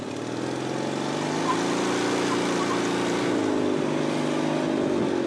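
Go-kart's 18 hp Briggs & Stratton engine revving up under load as the kart accelerates. Its pitch rises for about two seconds and holds, then drops and wavers about three seconds in before climbing again. This is the top end of the power band, where the owner says the engine breaks up.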